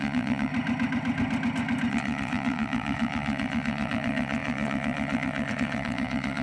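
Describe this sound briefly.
Single-cylinder diesel engine of a two-wheel walking tractor running with a steady, fast thumping beat.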